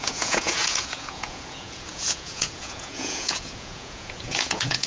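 A sheet of paper being folded and creased by hand against a wooden tabletop: scattered rustling and crinkling with short taps, a sharp click about two and a half seconds in, and a quick run of rustles near the end.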